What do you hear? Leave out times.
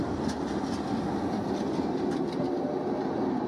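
Older high-floor tram running by on rails.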